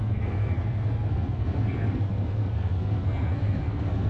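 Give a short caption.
Outdoor city street noise: a steady low rumble with wind buffeting the microphone.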